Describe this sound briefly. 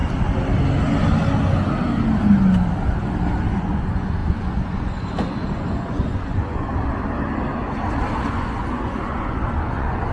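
Road traffic running past, with a low rumble throughout.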